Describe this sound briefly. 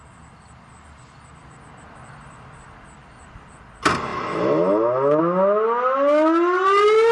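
Federal Signal Model 5A fire siren sounding the attack signal.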